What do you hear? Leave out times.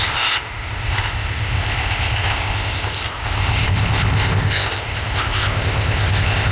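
Rock-crawling buggy's engine working under load.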